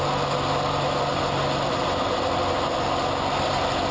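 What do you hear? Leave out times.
Piston engine and propeller of an aerobatic monoplane running steadily under power, heard from inside the cockpit as a dense, unbroken drone.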